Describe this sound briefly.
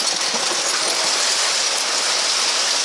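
A tractor-drawn self-loading potato harvester running, with its chain conveyors and elevator making a steady mechanical clatter.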